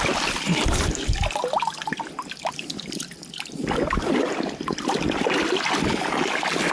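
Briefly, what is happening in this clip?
Legs in rubber waders wading through shallow tidal water.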